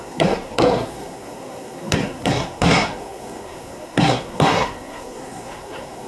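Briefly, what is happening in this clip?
Mallet striking a metal leather stamping tool into leather laid on a stone slab, tooling a border pattern.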